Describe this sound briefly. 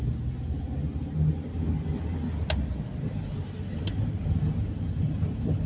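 Car engine and road noise heard from inside the cabin while driving slowly up a street: a steady low drone, with a few short clicks and ticks scattered through it.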